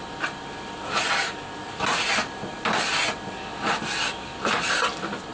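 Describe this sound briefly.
Kitchen knife cutting raw chicken thigh on a wooden cutting board: irregular knocks of the blade against the board, some in quick pairs, as the meat is sliced into pieces.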